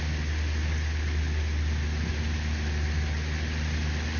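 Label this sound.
boat engine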